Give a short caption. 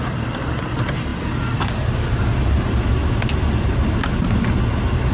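Steady low hum of a Honda Ridgeline idling, heard from inside the cabin, with a few faint clicks as a USB cable is handled and plugged into the console's USB port.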